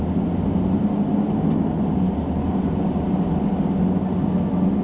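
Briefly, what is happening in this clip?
Six-wheeler 4x4 truck driving steadily: a continuous engine drone with tyre and road rumble.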